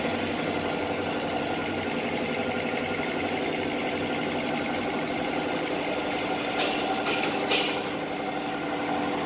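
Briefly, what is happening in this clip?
Steady hum of workshop machinery running, with a few sharp clicks and stretches of hiss.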